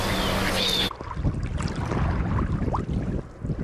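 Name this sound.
wind and waves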